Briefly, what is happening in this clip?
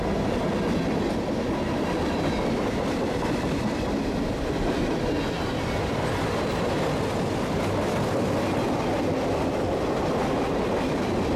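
Freight cars of a mixed freight train rolling past close by: the steady noise of steel wheels running on the rails as hoppers, flatcars and tank cars go by.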